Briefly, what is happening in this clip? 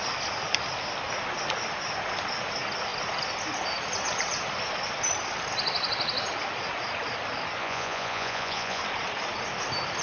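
Steady rushing of a swollen, flooded river.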